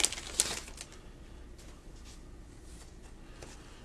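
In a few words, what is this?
card pack wrapper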